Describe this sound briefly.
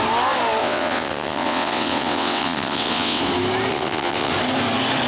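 Several speedway race car engines running together on a dirt oval, their pitch rising and falling as the cars go around.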